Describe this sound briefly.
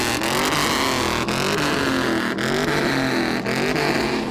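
Pickup truck engines running as trucks move past on the lot, with people talking over them.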